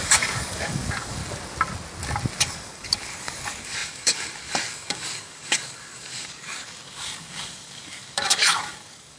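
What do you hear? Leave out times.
Chicken and onions sizzling in a hot metal wok while a slotted metal spatula stirs and scrapes them, with many sharp clicks of the spatula against the pan.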